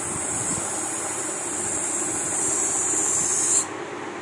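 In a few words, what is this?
balloon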